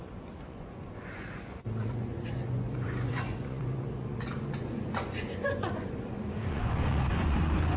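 A low steady hum, then a steady low drone with a few short, sharp sounds. About seven seconds in, louder street traffic with running engines takes over.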